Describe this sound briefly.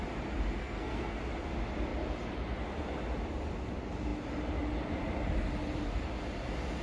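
São Paulo Metro Line 2 train heard from inside the car while running underground: a steady rumble of wheels on rail and running gear.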